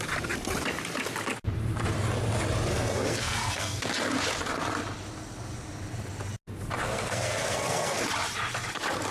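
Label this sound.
skateboard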